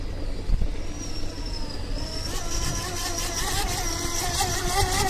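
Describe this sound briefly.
The electric motor of a modified WLtoys WL911 RC racing boat whines as the boat runs at speed across the water. Its pitch rises and falls several times with the throttle. A low rushing noise sits underneath.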